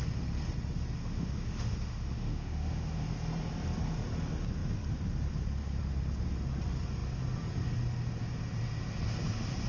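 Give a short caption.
ATV engine running under way on a trail, a dense low rumble with its pitch shifting up and down as the throttle changes.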